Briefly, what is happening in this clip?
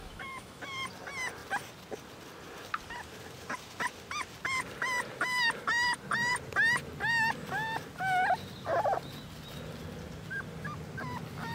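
Month-old Cane Corso puppy whimpering in short, high-pitched whines.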